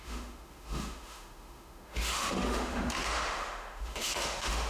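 Utility knife scoring a luxury vinyl plank, several drawn scraping strokes starting about two seconds in, with lighter scuffs of the tool and square before them.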